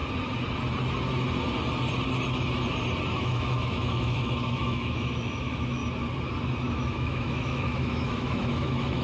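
Taiwan Railway EMU800 electric multiple unit departing, rolling slowly past with a steady hum of motors and wheels that grows slightly louder.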